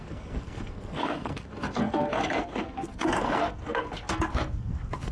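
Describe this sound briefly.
Empty aluminium drink cans clinking and rattling against each other as they are handled and bagged, with plastic bags rustling, in irregular bursts.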